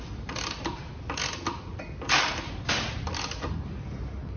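Irregular metallic clicks and short ratcheting strokes from hand tools working on a reel mower's roller-chain drive, as the chain is set and its tensioner nut tightened. About eight separate strokes, the loudest a little past two seconds in.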